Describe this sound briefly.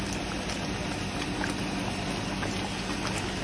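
Pork chops simmering in onion gravy in a skillet, under a steady low hum and hiss, with a few faint clicks of tongs against the pan.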